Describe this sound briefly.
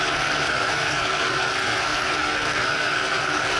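Ultralight trike's engine and propeller running steadily in level flight, with no change in pitch or level.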